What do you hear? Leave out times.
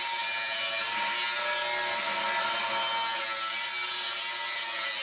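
Angle grinder cutting into the steel wall of a gas tank, a loud, steady motor whine under load with sparks flying.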